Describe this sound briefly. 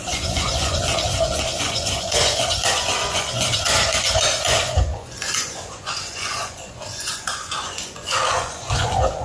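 Wire whisk beating crepe batter in a glass bowl.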